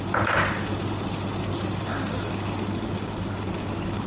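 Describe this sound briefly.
Sambal with coconut milk cooking down in a frying pan, a steady low sizzle and bubble, with several sharp knocks on the pan or the counter.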